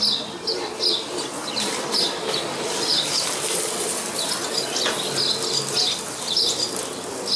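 Barn swallow twittering: a run of short, high chirps repeated about every half second.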